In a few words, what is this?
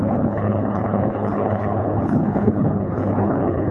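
gunfire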